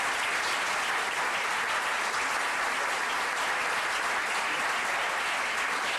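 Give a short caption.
Audience applauding: loud, steady clapping from many hands.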